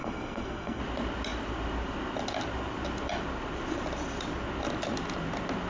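Screwdriver driving screws into the plastic case of a set-top box: irregular light clicks and ticks, with one sharper click about three seconds in, over a low steady hum.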